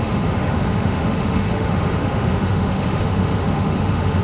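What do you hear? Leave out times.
Steady drone of a Cessna 208B Grand Caravan's single PT6A turboprop engine and propeller, heard from inside the cockpit in flight: a strong low hum with air and engine noise over it.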